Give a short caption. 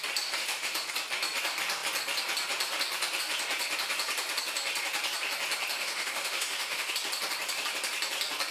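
Separate clinks and knocks of ice and metal bar tools being handled.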